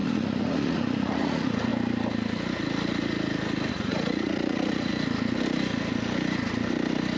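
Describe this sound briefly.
Husqvarna FE450 dirt bike's single-cylinder four-stroke engine running under way, its pitch rising and falling with the throttle.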